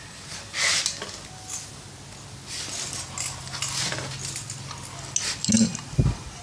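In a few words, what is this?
screwdriver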